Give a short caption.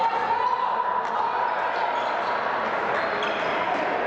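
Basketball game on a hardwood court: the ball bouncing repeatedly as players dribble, over continuous indistinct shouting and talk from players and spectators. Everything echoes in a large gym.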